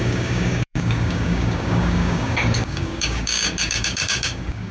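Ratchet wrench clicking in a quick, even run of about ten clicks about three seconds in, as it turns a fitting on a common rail diesel injector. A steady low hum lies underneath.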